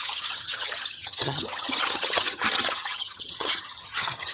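Irregular splashing and sloshing of water as a mass of fish flap in a cast net held in shallow water and are scooped out by hand.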